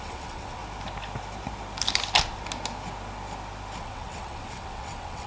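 Pastel pencil scratching on Pastelmat paper in short strokes over a steady low room hum, with a louder cluster of scratchy strokes about one and a half seconds in.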